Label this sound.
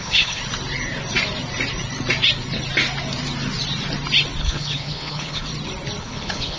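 rooster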